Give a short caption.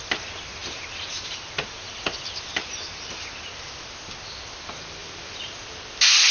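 Pieces of meat frying and being stirred in a stainless steel frying pan.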